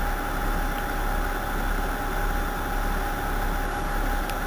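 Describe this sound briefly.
Irisbus Citelis 18 articulated bus idling at a stop, its engine running steadily with a constant high whine over it and a few light clicks.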